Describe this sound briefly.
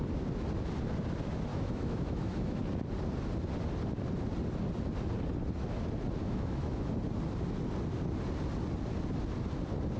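Steady road and wind noise of a car driving at highway speed: an even, low rumble with no changes.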